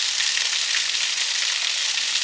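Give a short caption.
A small waterfall splashing steadily: an even hiss with little low rumble.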